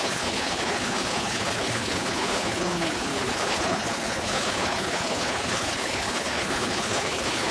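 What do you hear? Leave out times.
A large waterfall's steady rush of falling water, a constant even noise without pause.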